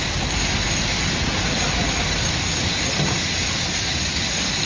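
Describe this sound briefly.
Komatsu PC210LC excavator's diesel engine running steadily under load as it digs and swings.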